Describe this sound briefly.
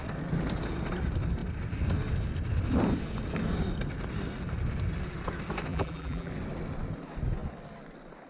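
Enduro dirt bike being ridden.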